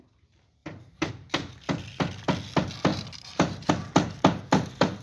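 Hammer striking wood in a steady run of blows, about three a second, starting about a second in.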